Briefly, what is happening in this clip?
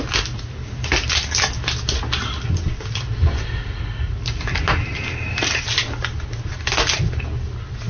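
Sealed Pokémon booster pack wrappers crinkling as they are handled and shuffled between the hands, with scattered sharp crackles and clicks.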